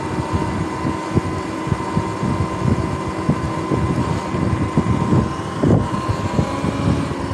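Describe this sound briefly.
Sur-Ron X electric dirt bike riding along a street: a steady high whine from its electric motor and drive that drifts slightly in pitch with speed, over rushing, gusting wind and road noise.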